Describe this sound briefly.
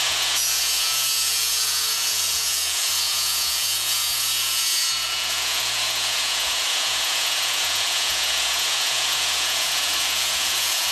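Small table saw running and cutting through a wooden board, loud and continuous.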